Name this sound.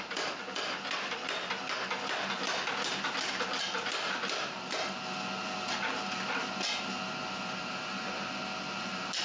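forging hammer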